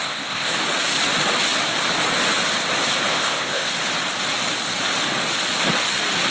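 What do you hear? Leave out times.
Steady rush of water at the bow of the R/V Knorr, steaming at about 11 knots, with wind noise.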